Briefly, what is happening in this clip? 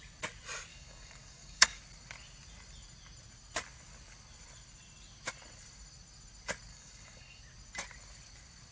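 Hand hoe chopping and scraping into loose soil.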